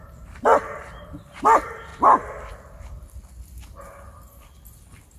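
A dog barking four times in sharp single barks, about a second apart at first and then two in quick succession.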